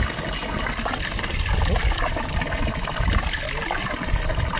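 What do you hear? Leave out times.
Herd of goats at a village water trough, with livestock bells faintly clinking and water trickling into the trough.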